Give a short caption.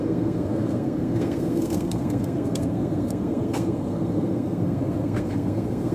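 Steady drone of an Airbus A320's engines and airflow, heard inside the passenger cabin on descent.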